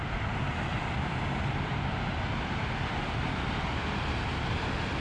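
Ocean surf breaking on a sandy beach: a steady rush of noise with a low rumble and no distinct single wave crashes.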